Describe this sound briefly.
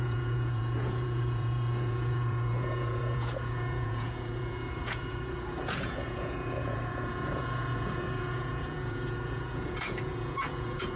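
Steel bars and gates of a bucking-bull chute clanking and rattling a few times as the penned bull shifts against them.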